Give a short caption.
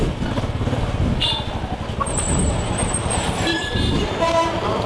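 Royal Enfield Bullet 350's single-cylinder engine running as the motorcycle rides slowly through town traffic, heard from the rider's seat.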